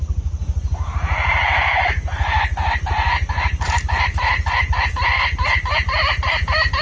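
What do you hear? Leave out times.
Wild junglefowl cackling: a drawn-out call.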